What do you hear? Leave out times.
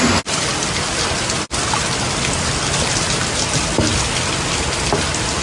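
Steady rain falling.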